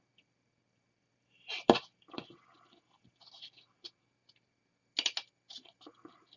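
Hands working a glittered plastic Christmas ball ornament, threading a thin red stem through its cap: light rustles and clicks, with two short sharp noises, the loudest about two seconds in and another a little after five seconds.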